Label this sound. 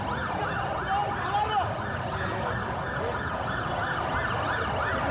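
siren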